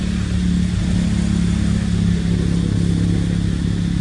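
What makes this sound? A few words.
vehicle engine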